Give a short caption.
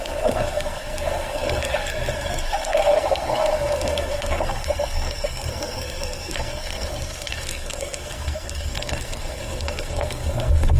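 Underwater sound picked up by a submerged camera.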